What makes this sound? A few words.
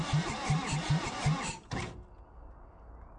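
diesel engine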